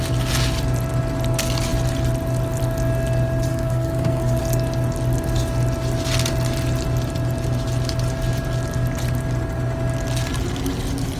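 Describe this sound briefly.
Pork rib soup simmering in a stainless pot: the broth bubbles with scattered small pops and ticks over a steady low hum.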